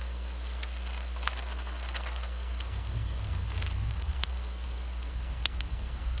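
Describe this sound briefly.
Campfire crackling with scattered sharp pops over a steady low hum.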